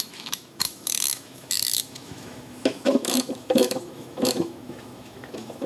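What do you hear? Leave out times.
Hand ratchet clicking in several short bursts, with knocks of the tool against the car's underbody, as a fastener under the engine is run in by hand before final torquing.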